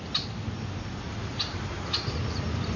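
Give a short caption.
Outdoor ambience: many short, sharp high ticks at irregular intervals.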